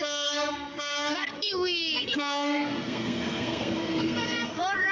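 Electric-locomotive-hauled passenger train approaching and passing close by, with wheel rumble from about two and a half seconds in. Loud, wavering pitched calls sound over it in the first half and again near the end.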